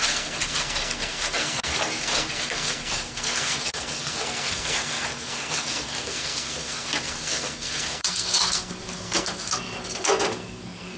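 Window glass being wiped down with Windex: steady rubbing and scraping with small ticks. In the last few seconds come several sharp clicks and knocks, the loudest near the end.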